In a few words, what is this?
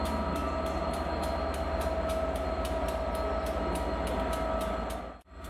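diesel locomotive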